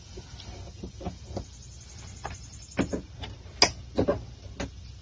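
Steel nippers gripping and pulling old nails out of a wooden door jamb: a run of small clicks and snaps as the jaws bite and the nails come free, the sharpest snap about three and a half seconds in.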